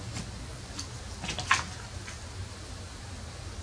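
A few quiet clicks and rustles of cardboard packaging and small metal parts as a gold-plated Gotoh guitar tuning machine is lifted out of its box insert, over a steady low hum.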